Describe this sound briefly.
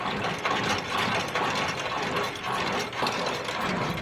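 Semi-trailer landing gear being cranked down by hand in high gear: the crank and leg gearbox make a continuous run of clicking gear noise as the legs lower toward the ground.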